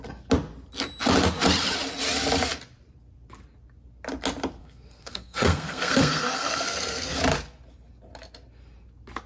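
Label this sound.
cordless drill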